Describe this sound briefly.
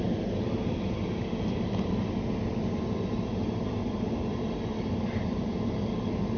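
Interior running noise of a Queensland Rail NGR electric multiple unit (Bombardier-built) under way: a steady rumble of wheels on rail with a constant hum.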